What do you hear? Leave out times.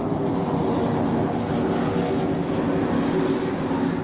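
High-performance powerboat engines running at speed on a flyby: a steady, loud drone of several engine tones over rushing water and wind noise.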